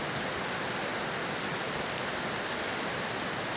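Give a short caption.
Heavy rain falling on wet pavement and street, a steady hiss.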